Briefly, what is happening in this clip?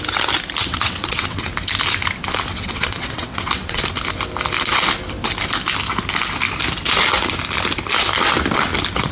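A cardboard card box being torn open and foil trading-card pack wrappers crinkling and tearing, in irregular bursts of rustling.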